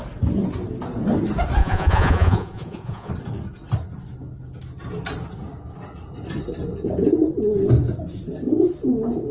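Racing pigeons cooing in a loft, the calls coming one after another in the second half. About two seconds in there is a short burst of rustling noise, and there are a few scattered clicks.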